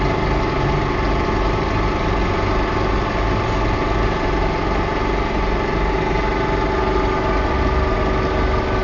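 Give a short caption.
Vacuum pump running steadily during resin infusion, a constant hum with a few steady tones as it holds vacuum on the silicone rubber bag and draws resin through the channels.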